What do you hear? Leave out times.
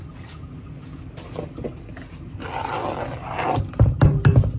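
Kitchen cooking sounds.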